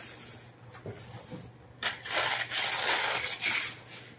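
Packaging being torn open and crinkled by hand: a burst of rustling that starts about two seconds in and lasts about two seconds.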